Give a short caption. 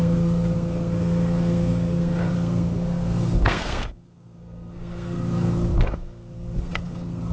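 Motorboat engine running steadily at cruising speed, a loud even drone, with wind on the microphone and water rushing past the hull.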